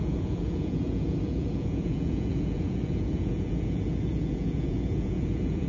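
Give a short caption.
Airplane cabin noise in flight: a steady, loud rumble of engines and rushing air, even throughout with no changes.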